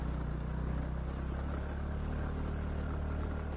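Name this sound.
scooter engine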